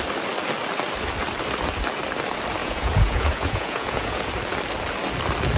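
Steady pouring rain, with a few dull low thumps, the loudest about three seconds in.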